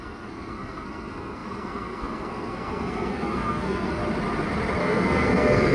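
Indian Railways WAG-9 electric locomotive hauling a freight train, approaching and passing close by. Its running noise grows steadily louder and is loudest near the end, as the locomotive draws level.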